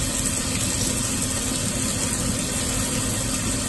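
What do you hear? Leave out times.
Kitchen faucet's pull-down sprayer running steadily, its spray pouring through a small mesh strainer and splashing into a stainless steel sink.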